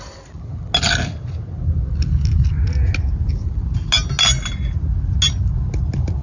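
A metal spoon clinking against a cut-glass tumbler as sugar is scooped into it: a softer clink about half a second in, two sharp ringing clinks in quick succession past the middle, and a lighter one a second later, over a low rumble.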